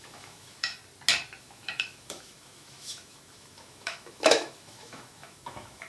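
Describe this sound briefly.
A ladle and spoons clinking against a steel cooking pot and bowls as soup is served and eaten: irregular sharp clinks and knocks, a few of them louder.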